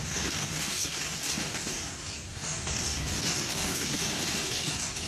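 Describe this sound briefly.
Covered hopper cars of a freight train rolling past, with a steady rumble and hiss of steel wheels on the rails.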